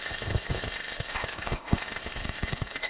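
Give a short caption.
Sped-up forging of a steel knife blade: runs of hammer blows on hot steel over an anvil, cut between stretches of dense machine noise, ending in a fast run of ringing strikes.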